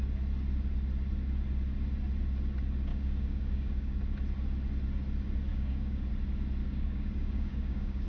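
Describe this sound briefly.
Toyota Supra MK5's 3.0-litre turbocharged inline-six idling steadily, a low even hum heard from inside the cabin with the car standing still.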